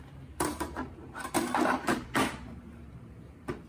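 Hard plastic knocking and clattering as the grey paper-tray cover of an HP Neverstop Laser 1000w printer is handled and fitted over the input tray: a run of sharp knocks from about half a second to two and a half seconds in, then one more click near the end.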